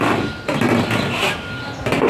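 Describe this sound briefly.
Irregular clicks and knocks of small plastic balls being handled, dropped and rolled in a ball-run game, sometimes in quick flurries.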